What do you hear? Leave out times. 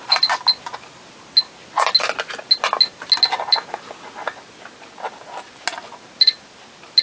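Terra-P dosimeter's audio clicking: short, high-pitched chirps, one for each detected particle, coming at irregular intervals in clusters with quieter gaps. The count is raised by the strong strontium-90 check source still inside the Type 75 Geiger counter's casing.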